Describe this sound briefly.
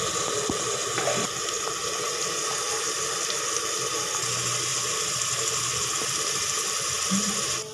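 Spices and masala sizzling loudly in hot oil in a pressure cooker.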